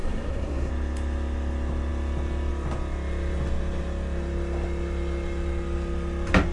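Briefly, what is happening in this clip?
Steady engine hum of a generator running outside the RV.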